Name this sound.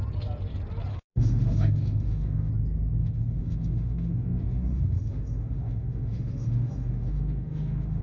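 rumble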